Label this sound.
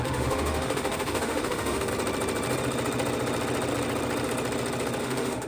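sewing machine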